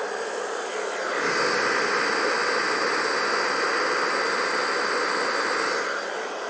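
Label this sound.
hair dryer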